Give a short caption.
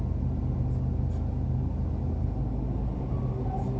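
Truck engine running steadily, a continuous low drone heard from inside a vehicle cab.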